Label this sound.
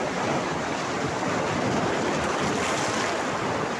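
sea waves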